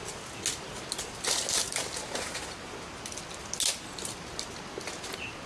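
Dry twigs and leaf litter crackling and snapping as sticks are gathered up by hand. A cluster of cracks comes about one and a half seconds in, and the loudest single sharp crack comes near four seconds.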